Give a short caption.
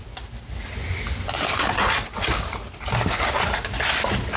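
Sheets of leaf-printed boiled-book paper rustling as they are handled, turned and laid side by side, in a few short soft bursts.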